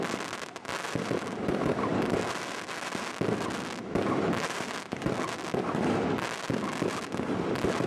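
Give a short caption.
Fireworks display: a dense, unbroken barrage of rapid pops and bangs from many shells and crackling stars bursting at once.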